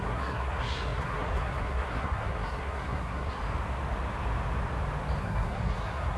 Great Spotted Woodpecker drumming in September!!, Praha-Braník, 147 00 Praha 4, Czechia - Great Spotted Woodpecker drumming in september!
I have never heard a woodpecker drumming in September and indeed had no idea that they did. But here is one amongst the dominant traffic noise of this area. The woodpecker was busy for 2 minutes before this recording. It took that long to set up the recorder.
Praha, Česko, 8 September 2022